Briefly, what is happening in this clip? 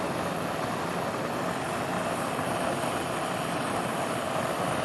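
Gas blowtorch flame burning with a steady, unbroken rushing hiss.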